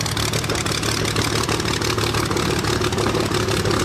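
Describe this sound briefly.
Messerschmitt Bf 109's piston V12 engine running steadily at low taxiing power.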